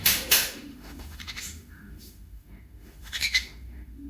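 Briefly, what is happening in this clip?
Sun conures giving short, sharp squawks.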